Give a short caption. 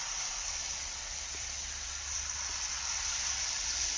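Jalebi batter frying in hot oil in a kadhai: a steady sizzle.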